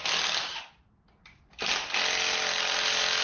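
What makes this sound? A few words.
impact wrench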